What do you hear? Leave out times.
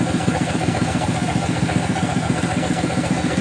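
Sawmill bandsaw engine running steadily at idle, a fast, even chugging.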